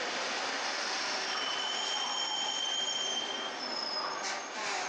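Renfe electric multiple-unit train rolling into the platform past the listener: a loud, steady rush of wheels on rail with thin high squealing tones from the wheels or brakes through the middle, and a few sharp knocks near the end.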